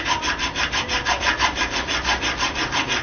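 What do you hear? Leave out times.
Hand file rasping back and forth over the protruding screw ends of a Weber DCOE carburettor's throttle butterfly spindle, filing the factory-secured threads flush so the screws can be unscrewed. Quick, even strokes.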